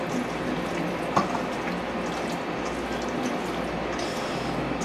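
Wet squishing and squelching of mustard-coated raw chicken pieces being mixed by hand in a stainless steel bowl, over a steady background hiss, with one sharp click about one and a half seconds in.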